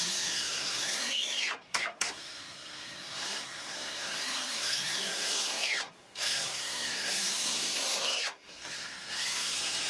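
Cordless drill driving screws through a 2x4 up into wooden rafters, its motor whine rising and falling in pitch as the trigger is worked, in four runs with short pauses between them.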